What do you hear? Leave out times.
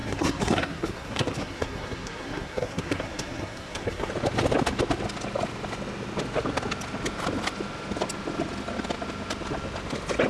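Hand work on a fiberglass car body: scattered clicks and knocks of tools and fasteners being handled against the shell.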